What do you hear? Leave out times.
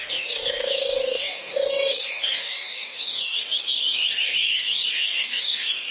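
Songbirds singing in a dense chorus of quick, high chirping notes.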